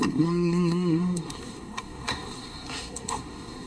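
A man's drawn-out hesitation hum ("ummm") for about a second and a half, then scattered keystrokes on a computer keyboard, with one sharper click a little past two seconds in.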